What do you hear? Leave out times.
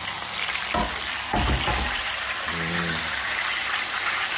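Hot duck fat and juices sizzling in a roasting tray fresh from the oven.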